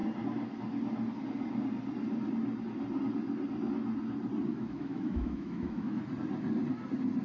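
Model trains running on the layout's track: a steady rumble and hum.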